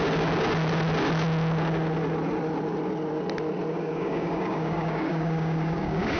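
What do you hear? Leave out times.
Traxxas Slash 2WD RC truck running on asphalt: the whine of its brushed electric motor rises and falls with the throttle over rushing tyre and wind noise.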